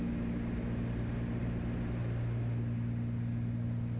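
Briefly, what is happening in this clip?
Cessna 310's twin piston engines and propellers running steadily in flight, heard inside the cockpit as a constant drone.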